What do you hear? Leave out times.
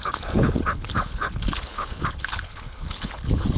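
A flock of Pekin ducks quacking in quick, overlapping chatter as they waddle along together.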